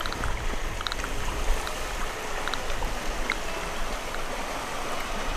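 Rush of flowing river water close to the microphone, with small splashes and drips scattered through it.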